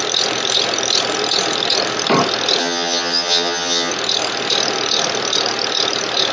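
Bicycle rear-hub freewheel ticking slowly and evenly, about three clicks a second, over a steady hiss, with one sharper click about two seconds in.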